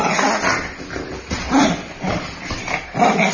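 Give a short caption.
A Shih Tzu and a French Bulldog growling as they wrestle in play.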